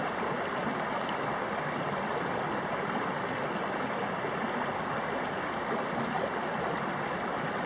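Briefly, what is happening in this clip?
Small rocky creek running over stones: a steady, unbroken sound of flowing water.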